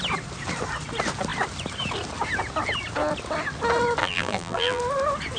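A flock of domestic chickens clucking: many short, overlapping calls, with a longer drawn-out call about four seconds in.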